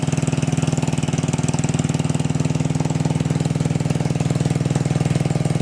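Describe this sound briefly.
Engine of a homebuilt 1963 tractor idling steadily, with an even, rapid firing beat.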